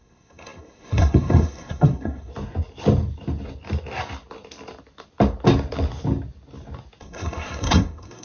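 Hands handling a pair of polished black leather double monk strap shoes, knocking and thunking them against a wooden tabletop as they are moved, turned and set down, with rustling in between. The sharpest knock comes near the end.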